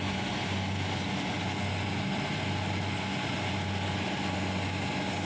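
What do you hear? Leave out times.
Kubota PRO688Q tracked combine harvester running steadily while cutting and threshing lodged rice.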